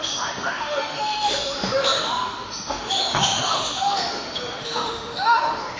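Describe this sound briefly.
Basketball being dribbled and bouncing on a hardwood gym floor, with repeated short sneaker squeaks as players cut and stop, ringing in a large gym. Players' voices call out indistinctly throughout.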